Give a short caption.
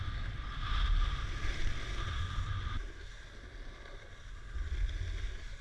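Skiing at speed on freshly groomed corduroy snow: the steady scraping swish of edges carving turns, swelling and easing with each turn, with wind rumbling on the microphone.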